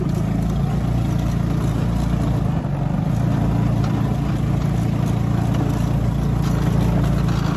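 Off-road buggy's engine running steadily while driving, a low drone heard from the seat, with the quad bikes ahead adding to it. It gets a little louder about three seconds in.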